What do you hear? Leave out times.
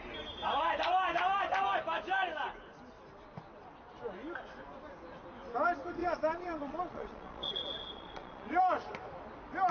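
Outdoor amateur football.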